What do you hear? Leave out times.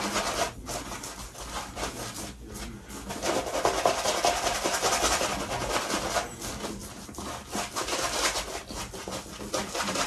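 Boar-bristle shaving brush scrubbing Proraso green shaving cream into a lather on two-day stubble: a continuous wet rubbing and scratching.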